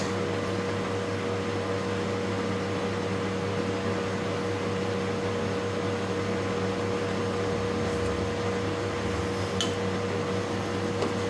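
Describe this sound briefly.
Steady machine hum, like a fan or air-conditioning unit running.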